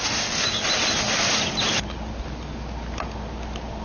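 Rustling of olive tree leaves and branches as olives are picked by hand, lasting about two seconds and then cutting off. A single short click follows.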